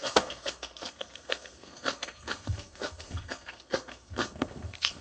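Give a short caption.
Close-miked chewing of a mouthful of kimchi bibimbap, a dense run of small wet crunches and smacks.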